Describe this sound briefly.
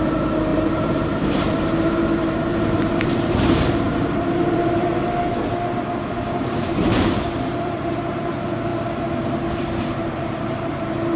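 Mercedes-Benz Citaro G bus under way, its OM457 diesel running steadily under load.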